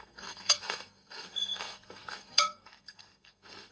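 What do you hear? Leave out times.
Metal spoon clinking and scraping against a bowl of chocolate cereal balls in milk, mixed with the crunch of the cereal being chewed. The clinks come in three spells of rapid strokes with quieter pauses between.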